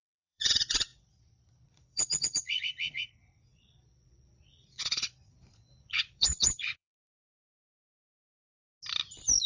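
Brown-chested jungle flycatcher singing in six short phrases of quick, high chirps and gliding whistles separated by pauses, one phrase a fast run of falling notes.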